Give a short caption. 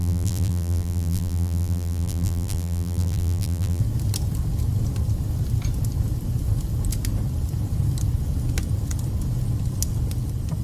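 Wood fire burning in a fireplace: a steady low rumble of the flames with many scattered crackles and spits from the logs.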